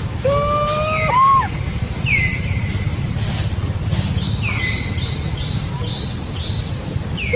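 Animal calls: a clear call that slides down and levels off, repeated every couple of seconds, with a quick run of shorter falling calls midway. About half a second in comes a louder two-part squealing call that rises and falls. A steady low hum runs underneath.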